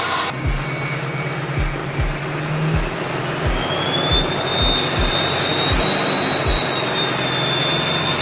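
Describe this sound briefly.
LBZ Duramax 6.6-litre V8 turbodiesel idling.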